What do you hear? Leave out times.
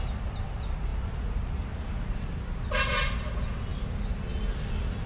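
Outdoor background of a steady low rumble.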